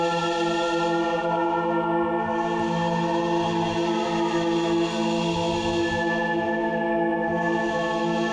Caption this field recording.
Here is a recording of a voice piece that took place at the Drewelowe Gallery in the Visual Arts Building. This recording was recorded on a Tascam DR-100MKIII